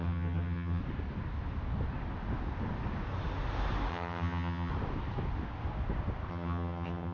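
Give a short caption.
Road traffic passing close by over a steady low rumble.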